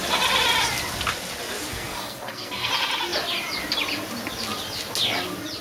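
Two drawn-out animal calls about two and a half seconds apart, then a run of short, quick chirps near the end over steady outdoor background sound.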